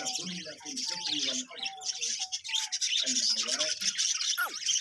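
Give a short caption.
Many caged birds chirping and twittering at once, with short lower calls repeating underneath.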